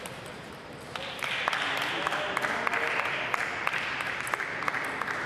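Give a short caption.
Table tennis ball clicking off bats and the table in a short rally.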